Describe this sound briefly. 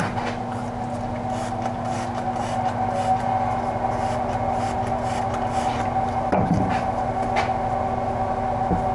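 Exhaust wrap being wound by gloved hands around a steel motorcycle header pipe on a wooden bench: soft rubbing, with scattered knocks and clicks as the pipe shifts against the wood. Under it runs a steady background hum.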